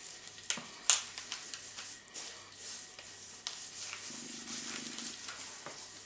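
Hands rubbing coarse salt into whole carp on a metal tray: faint scraping and rustling of salt grains against wet fish skin, with scattered light clicks and taps, the loudest a little over half a second in. A brief low hum sounds about halfway through.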